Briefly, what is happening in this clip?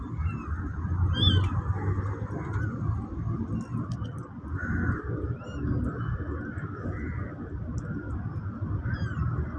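A cat eating raw minced meat close to the microphone.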